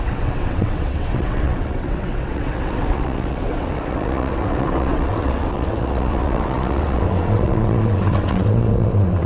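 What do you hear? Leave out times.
Road traffic heard from a bicycle riding down a city street: car and bus engines running close by, over a steady low rumble.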